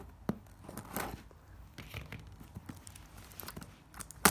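Clear plastic shrink wrap being torn and crinkled off a box by hand: irregular crackling and rustling, with a sharp snap of the plastic near the end.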